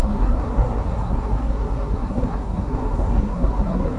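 Steady low rumble inside a moving car's cabin: engine and tyres on a wet road.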